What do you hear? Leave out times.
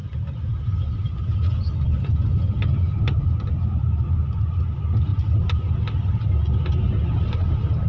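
Low rumble of a car's engine and tyres heard from inside the cabin.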